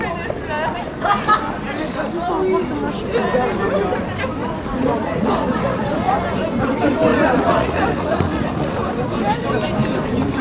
L'Hocaille, Ottignies-Louvain-la-Neuve, Belgique - St-Jean-Baptist walk
750 students of the St-Jean Baptist college went to see the film called "Tomorrow", about sustainable development. They walk back by feet, from Louvain-La-Neuve to Wavre (8 km). I follow them during a short time.
Ottignies-Louvain-la-Neuve, Belgium, 18 March 2016